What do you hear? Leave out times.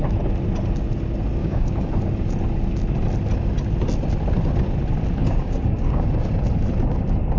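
A car driving along a rough, rutted dirt road, heard from inside the cabin: a steady low rumble of engine and tyres, with frequent small knocks and rattles as it goes over the bumps.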